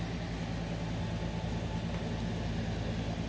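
Steady low hum with faint hiss, unchanging throughout: background room noise with no distinct events.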